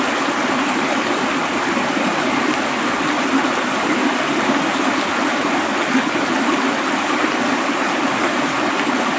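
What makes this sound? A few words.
river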